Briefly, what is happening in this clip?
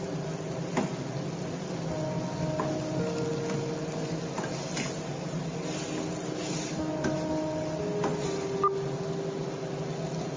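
A steel spoon stirring pumpkin curry in a stainless steel kadai, scraping the pan over a sizzle, with a few sharp clinks of spoon against metal.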